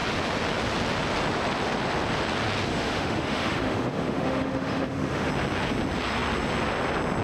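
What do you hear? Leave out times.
Armattan FPV quadcopter in flight, its brushless motors and propellers whining over a steady rushing noise.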